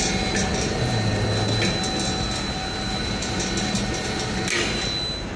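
Tapioca-pearl making machine running, its motor-driven paddle churning a thick starchy mixture in a stainless-steel bowl with a steady mechanical hum and a faint high steady whine. Two sharp knocks near the end, about a second apart.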